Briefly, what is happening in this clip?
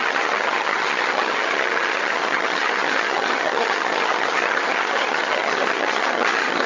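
Audience applauding steadily: a dense, unbroken patter of many hands clapping.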